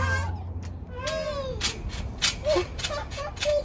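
A toddler's wordless high-pitched squeals: one longer rising-and-falling call about a second in, then several short ones. A low steady hum runs underneath for the first second or so, then stops.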